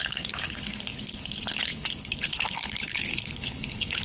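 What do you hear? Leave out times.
Soda poured from a can into a glass of strawberries, splashing and fizzing with a crackly hiss that keeps going after the pour stops.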